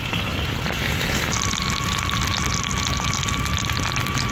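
Small wood cooking fire crackling and sizzling under a stone slab roasting two plucked spotted doves: one sharp pop about a second in, then a quick patter of small pops and crackles from about a second and a half on, with a faint steady high whistle.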